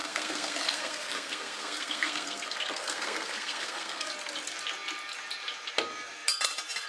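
Boiling pasta water poured from a stainless steel pot through a metal sieve into a stainless steel sink, gushing and splashing steadily. A few sharp knocks come near the end.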